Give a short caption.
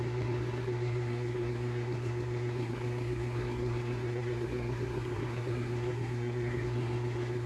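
A steady low mechanical hum.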